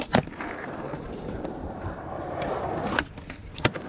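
Skateboard landing an ollie on concrete: two sharp clacks of wheels and deck a moment in, then the wheels rolling steadily over the concrete. Two more sharp clacks come in the second half.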